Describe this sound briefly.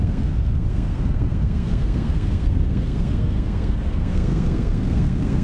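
Wind buffeting the microphone: a loud, steady low rumble.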